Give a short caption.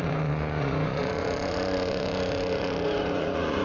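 Engine of a stretched Holden WB Statesman limousine running hard on a drag-strip run.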